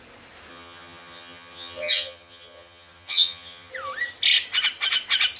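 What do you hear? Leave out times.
Male Javan myna singing in bursts of rapid chattering, clicking and short whistled notes.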